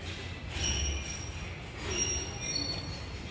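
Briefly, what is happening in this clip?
Small metal clicks and clinks as a battery cable lug and terminal bolt are handled and fitted onto a motorcycle battery.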